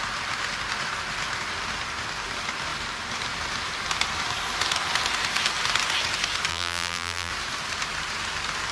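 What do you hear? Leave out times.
HO-scale model trains rolling along sectional track: a KiHa 40-series railcar set and a freight of tank cars. Their small wheels and motors make a steady, fine rushing clatter over a low rumble.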